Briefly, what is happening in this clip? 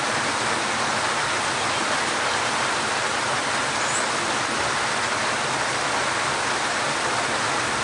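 Steady rain falling, an even constant hiss.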